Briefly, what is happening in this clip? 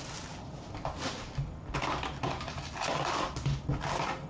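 Upper Deck hockey card box and its foil-wrapped packs being torn open and handled by hand: irregular crinkling, rustling and sharp tearing clicks.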